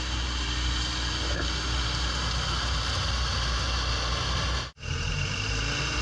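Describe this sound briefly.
Bobcat E35 mini excavator's diesel engine running steadily as it works.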